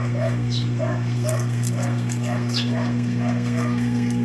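Small dog whimpering softly in a steady rhythm, about two or three short whines a second, over a steady low electrical hum, with a few faint clicks.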